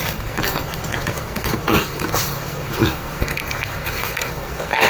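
Eating noises: scattered soft clicks and smacks, with one brief louder noise about five seconds in.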